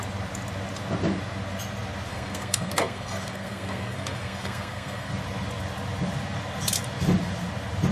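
Small metal clicks and taps of pliers working the legs of a steel cotter pin through a ball-joint castle nut, a few scattered strikes over a steady low hum.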